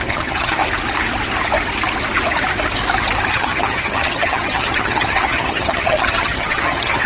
Chaumont-Gistoux, Belgique - The Train river
The Train river, a small stream inside the woods, and sometimes, a distant dog barking.
Chaumont-Gistoux, Belgium, 15 August